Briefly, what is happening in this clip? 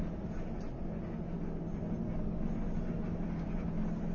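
Intercity bus driving at speed, heard from inside the cabin: a steady engine hum under a constant rumble of road and tyre noise.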